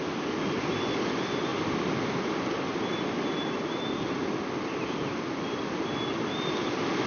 Peten, Guatemala - La Danta nature soundscape